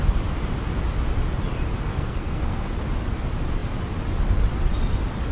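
Wind blowing steadily through a ripe wheat field, rustling the stalks, with low, uneven wind buffeting on the microphone.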